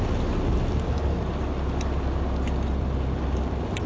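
Steady low rumble of a tractor-trailer's diesel engine and tyre noise on a wet road, heard inside the cab, with a few faint ticks.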